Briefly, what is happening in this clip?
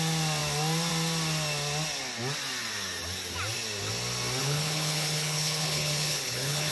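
Two-stroke chainsaw cutting into a wood stump.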